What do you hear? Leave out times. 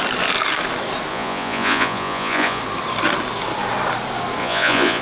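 Scattered light clicks and knocks.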